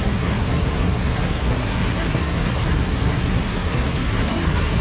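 Whitewater rapids and a waterfall in a rocky river gorge, rushing with a steady, even, deep noise.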